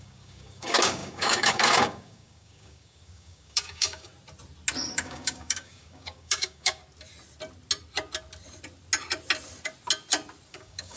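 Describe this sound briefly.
Irregular sharp metallic clicks and taps of a hand wrench working the bolts at the radiator fan shroud.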